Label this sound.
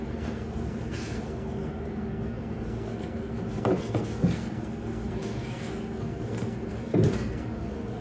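cutting board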